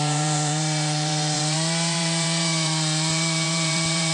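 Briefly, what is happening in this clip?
Stihl MS 382 two-stroke chainsaw at high revs, cutting into a big teak trunk.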